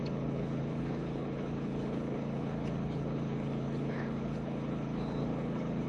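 Steady, unchanging low hum of a motor running aboard a bowfishing boat.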